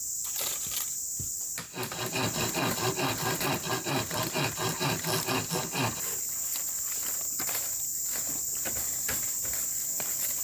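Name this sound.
woodworking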